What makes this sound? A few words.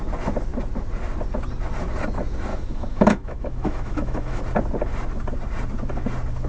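hand tools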